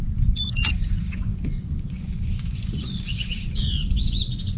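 Wild birds chirping several times in the second half, over a steady low rumble. A single sharp click sounds near the start.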